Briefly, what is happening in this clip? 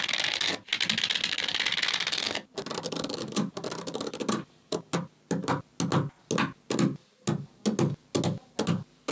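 Small magnetic balls clicking and snapping together as rows of them are laid down and pressed into place.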